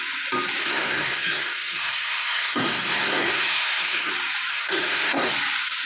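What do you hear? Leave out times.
Paneer cubes sizzling steadily as they shallow-fry in hot oil in a kadai.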